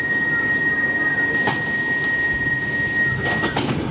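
Door-closing warning on a Stockholm Metro C14 train: one steady high-pitched beep held for about three and a half seconds, then the sliding doors shut with a clatter near the end.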